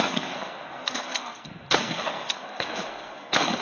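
Gunshots: three loud shots roughly a second and a half to two seconds apart, each followed by a noisy tail, with several fainter cracks in between.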